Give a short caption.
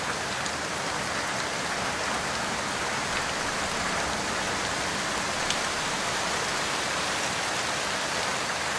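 Steady rain falling on leaves.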